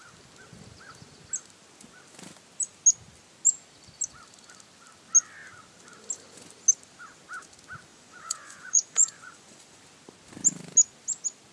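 Black-capped chickadees calling close by: many short, sharp high chips that drop quickly in pitch, some very loud, with a series of lower, repeated short notes from another bird behind them.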